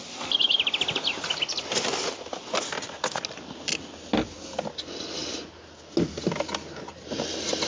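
Plastic door trim panel of a Hyundai Ioniq being lifted and handled against the car's open door: scattered knocks, clicks and rustling, the sharpest knock about six seconds in.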